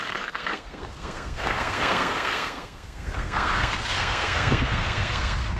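Skis scraping and skidding on hard-packed snow in surges that swell with each turn, over wind buffeting the camera microphone.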